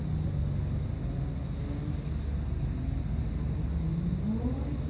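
A procession of cars driving past one after another, their engines running steadily, with one engine revving up a little past four seconds in.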